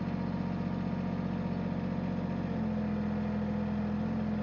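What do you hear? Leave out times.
Kubota compact tractor's diesel engine running steadily up close while its front-loader grapple sets a log onto the sawmill bed.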